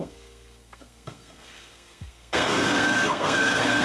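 Juki MO-2500 overlocker (serger) stitching patchwork pieces together, starting about two and a half seconds in with a steady motor noise and a high whine that dips briefly midway. Before it, light rustling and tapping of fabric being handled.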